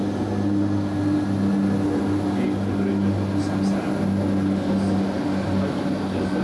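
A loud, steady low mechanical drone on a few fixed pitches, like an engine running, swelling slightly after the start and easing toward the end.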